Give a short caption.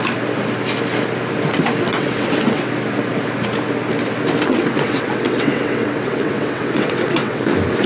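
Irregular taps, scratches and rustles as a cat moves and paws inside a cardboard box, with claws catching on the cardboard, over a faint steady hum.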